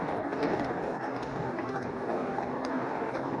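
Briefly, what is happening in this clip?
Hand-spun portable non-electric washing machine.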